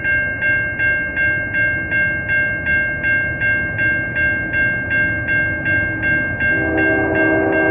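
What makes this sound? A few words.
crossing bell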